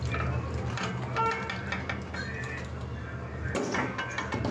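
Hand sloshing and rubbing Ceylon olives in water in a steel pan, with water splashing and the fruit knocking against the metal, over a steady low hum.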